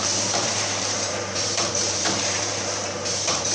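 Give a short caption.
Automatic vertical pouch packing machine running: a steady hum and hiss with frequent mechanical clacks as it forms, fills and seals snack pouches.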